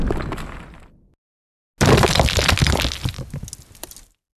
Sound effects > Natural elements and explosions
custom rock impact sounds 09232025
impactful, impact, boom, elements, hit, blast, earth, rock, fall, superpower, explosive, meteor, rocks, big, crater, boulder, debris, elemental, superhero, anime, designed, astroid, fate, natural, huge